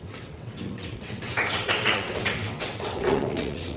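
Irregular knocks and taps with a scrape or two of chairs and desks as people shift about a classroom, busiest in the middle.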